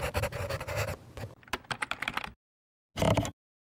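Pencil scratching on paper as a logo is sketched: a continuous scratchy scribble for about two and a half seconds, breaking into a quick run of short strokes near its end, then one more brief stroke about a second later.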